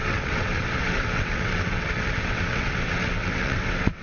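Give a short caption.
KTM Duke 125's single-cylinder four-stroke engine through an Arrow exhaust, pulled hard at full throttle on a top-speed run.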